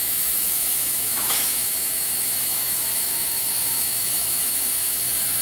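Steady hiss with a low hum of shop machinery, with a single short click about a second in.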